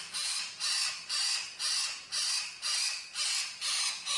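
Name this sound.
myna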